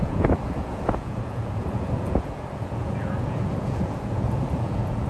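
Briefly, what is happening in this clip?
Steady low road and engine rumble of a car being driven, with wind noise.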